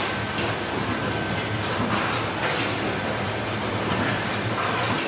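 Automatic switch assembly machines running: a continuous mechanical clatter of irregular clicks and knocks over a steady hum.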